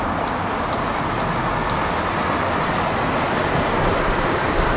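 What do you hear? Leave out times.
Tram pulling into a stop.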